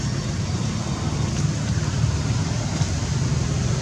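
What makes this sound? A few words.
rumble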